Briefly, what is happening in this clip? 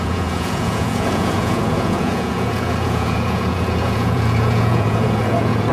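Engine of a Venetian vaporetto water bus running close by, with water churning in its wake. It is a loud, steady low hum under a wash of noise.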